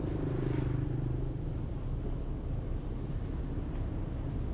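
A large coach's diesel engine running with a steady low hum as the bus pulls slowly across the yard.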